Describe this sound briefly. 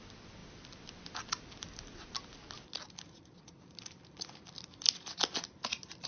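Thin foil wrapper being peeled and torn off a hollow chocolate figure, crinkling in quick irregular crackles.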